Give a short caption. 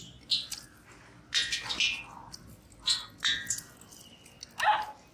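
Hands squelching marinated whole chickens and pressing them into a dry crumb coating in an aluminium bowl.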